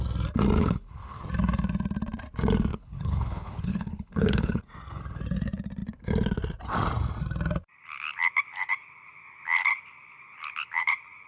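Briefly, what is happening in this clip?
A big cat growling and snarling in a run of loud, rough bursts.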